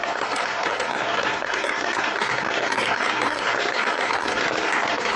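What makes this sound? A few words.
applause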